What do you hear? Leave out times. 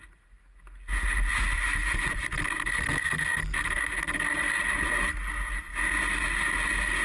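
Metal snow shovel blade scraping and pushing snow along wooden deck boards, heard through a camera mounted on the shovel itself. The scraping is continuous, broken by several short pauses.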